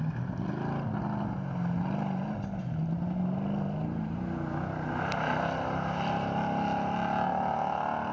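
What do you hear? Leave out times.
GAZ-53 trucks' V8 petrol engines revving hard under racing load on a dirt autocross track. The pitch climbs and drops over and over as the drivers go through the gears and lift off.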